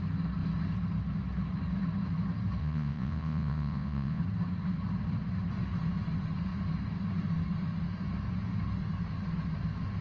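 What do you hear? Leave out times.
Freight train of covered hopper cars rolling past close by, a steady low rumble of steel wheels on rail that holds even throughout.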